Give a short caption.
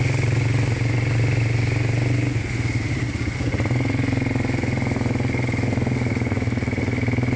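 ATV engine running steadily as the quad is ridden along a muddy trail, its pitch rising and falling slightly with the throttle. A thin, steady high whine runs alongside.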